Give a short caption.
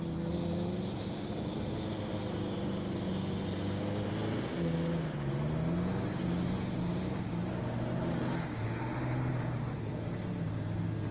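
Pickup truck engine revving hard while the truck drifts, its pitch rising and falling again and again in quick bursts of throttle.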